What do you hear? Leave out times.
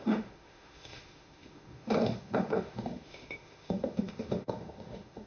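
Pieces of red bell pepper tumbling from a plate into the plastic bowl of a mini food chopper.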